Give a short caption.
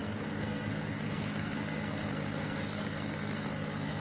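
Farm tractor's diesel engine running steadily at an even pitch, with no sharp revving or cutting out.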